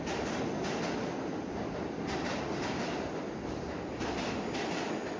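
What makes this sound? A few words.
subway train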